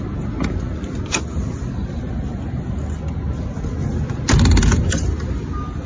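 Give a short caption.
Metal generator canopy door being unlatched and swung open.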